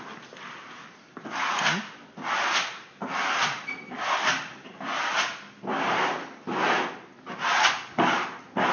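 Repeated rubbing strokes over freshly hung vinyl wallcovering as it is smoothed onto the wall, roughly one stroke a second, starting about one and a half seconds in.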